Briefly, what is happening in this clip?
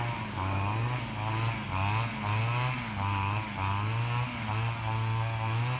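A small engine running without a break in the background, its pitch wavering up and down as the speed rises and falls.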